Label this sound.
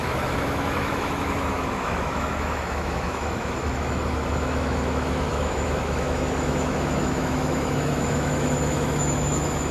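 tractor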